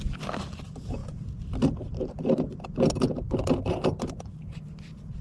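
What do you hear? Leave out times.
Metal stovetop moka pot being handled: a run of short clinks, taps and scrapes as the pot is screwed together and set on a small camping stove.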